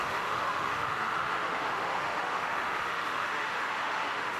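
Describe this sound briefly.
Aircraft engines running with a loud, steady rushing noise.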